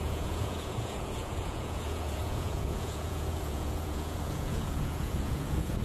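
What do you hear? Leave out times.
Mahindra 585 DI tractor's diesel engine pulling under load as it tows a soil-laden trailer over loose dirt, a steady low engine note with a haze of noise over it.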